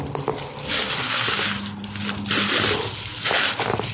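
Footsteps crunching through dry leaf litter on a forest floor, about four steps roughly a second apart, the last the loudest.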